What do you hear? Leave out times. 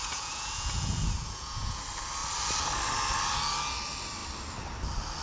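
Electric motor and gear drive of a 1/28-scale SINOHOBBY TR Q7 micro RC drift car whining, the pitch rising and falling again and again as the throttle is worked, over a low rumble.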